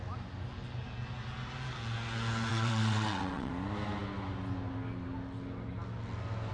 Silverstone Circuit, Towcester, UK - british motorcycle grand prix 2022 ... moto three ...
british motorcycle grand prix 2022 ... moto three free practice two ... inside of maggotts ... dpa 4060s clipped to bag to zoom h5 ...
England, UK, 5 August 2022